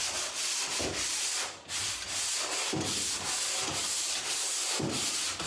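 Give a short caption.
Drywall pole sander rubbing back and forth over a wall and closet doors in quick, even strokes.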